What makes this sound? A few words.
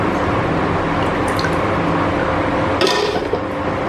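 gas burner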